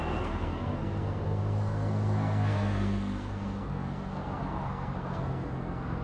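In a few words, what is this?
car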